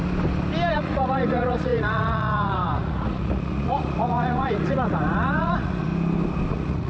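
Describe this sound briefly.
Motorbike engine running steadily at cruising speed, with wind and road noise. A person's voice sounds over it in several short stretches without clear words.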